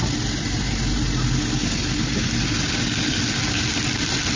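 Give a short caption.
Chopped onions frying in hot oil in a nonstick frying pan: a steady sizzle with scattered sharp pops and crackles.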